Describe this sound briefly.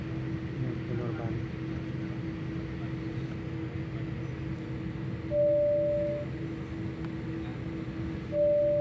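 Steady airliner cabin hum with a constant low drone while the plane taxis.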